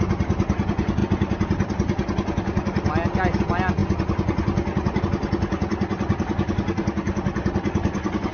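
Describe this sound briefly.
A small fishing boat's engine running steadily while the boat is under way.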